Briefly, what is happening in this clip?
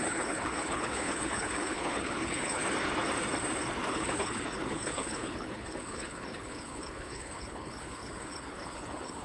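O-gauge model trains running on the layout's track with a steady rolling rumble.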